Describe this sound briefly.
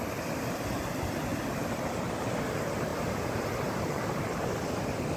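Rushing water of a rocky mountain stream below a waterfall: a steady, even roar of white water.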